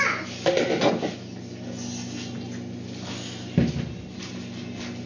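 Plastic kitchen containers and cupboard doors clattering and knocking as a toddler pulls things out of the lower kitchen cupboards onto a wooden floor, with one sharp knock about three and a half seconds in. A short child's vocalization comes near the start, and a steady low hum runs underneath.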